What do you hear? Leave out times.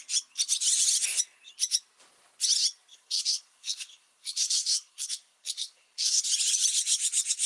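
Barn swallow fledglings begging for food: rapid, raspy, high-pitched chattering in repeated bursts with short pauses.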